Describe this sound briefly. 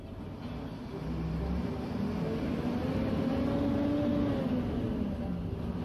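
Bus engine heard from inside the cab, pulling along a dirt road.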